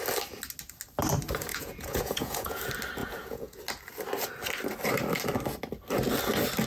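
A shipping package being opened by hand: irregular tearing, crinkling and handling noises, with a sharper click about a second in.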